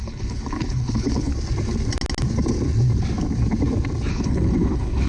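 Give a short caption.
Wind buffeting the microphone over the rumble and rattle of a cyclocross bike ridden hard over rough ground, with scattered knocks and clicks from the bike.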